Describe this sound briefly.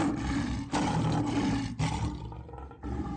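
Lion roaring.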